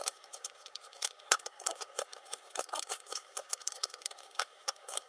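Chef's knife cutting peeled raw beets into chunks on a parchment-covered cutting board: many light, irregular clicks and taps, several a second, as the knife meets the board and the pieces are gathered into a glass bowl.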